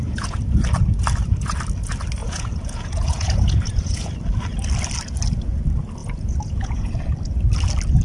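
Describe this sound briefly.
Sea water lapping and sloshing against a small outrigger boat's hull and float, with irregular small splashes over a steady low rumble.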